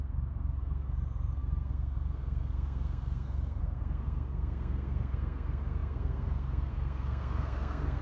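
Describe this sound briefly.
Airbus A320-216's CFM56-5B jet engines passing overhead at a distance as a steady low rumble. Road traffic noise swells and fades with passing vehicles.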